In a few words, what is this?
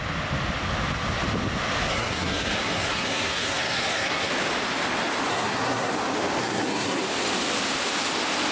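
freight train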